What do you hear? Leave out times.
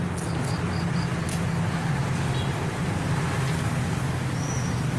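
A steady low rumble from the train standing at the platform, overlaid by a chirping insect that repeats short high pulses in runs of five or six, several times.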